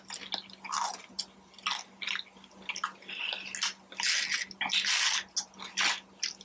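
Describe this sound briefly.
Close-miked eating sounds of crunchy tacos and nachos: short crisp bites and crunching chews scattered throughout.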